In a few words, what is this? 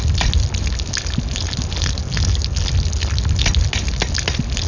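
water filter pump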